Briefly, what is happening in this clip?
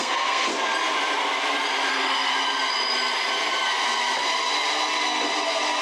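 JR Kyushu 815 series electric train approaching and pulling in alongside the platform.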